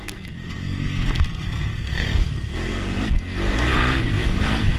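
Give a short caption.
Bucci pit bike's four-stroke single-cylinder engine revving up and falling back again and again as it is ridden round a dirt track, heard from on board the bike.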